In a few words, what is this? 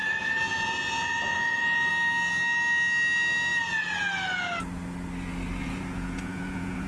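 hooter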